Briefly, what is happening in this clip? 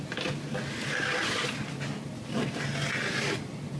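Kitchen knife cutting raw salmon fillets into portions on paper: scattered knocks of the knife and fish being handled, and short rustles of the paper.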